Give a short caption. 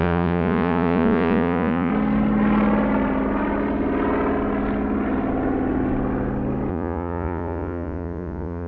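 Airplane flying overhead.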